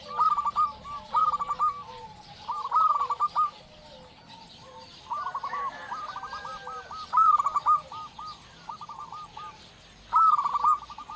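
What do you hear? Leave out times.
Zebra dove (perkutut) singing.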